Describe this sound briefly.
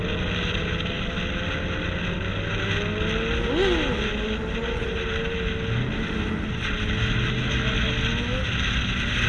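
Car engine accelerating and running at speed, heard from inside the cabin.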